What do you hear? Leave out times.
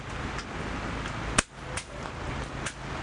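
Air rifles firing along a benchrest line.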